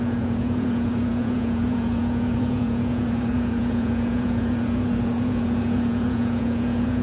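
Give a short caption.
Heat gun running steadily: a constant electric fan hum with one steady low tone and a thin hiss over it.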